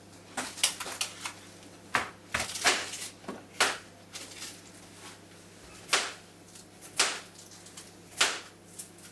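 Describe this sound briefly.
Irregular clicks, taps and short scrapes of a metal utensil against a tin can and a plate as food is scooped out and worked, a few at a time with pauses between, over a low steady hum.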